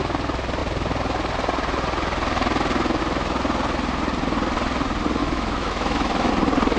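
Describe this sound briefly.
CV-22B Osprey tiltrotor lifting off and climbing in helicopter mode: its two proprotors, driven by Rolls-Royce AE 1107C turboshaft engines, make a loud, steady, thunderous rotor noise.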